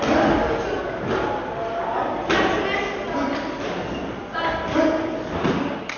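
Boxing gloves landing on an opponent with a few sharp thuds during a professional bout, under the voices of spectators and corners.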